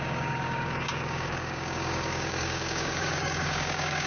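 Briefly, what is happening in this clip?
1991 AGCO Allis 6670 tractor's SLH four-cylinder diesel engine running steadily at idle.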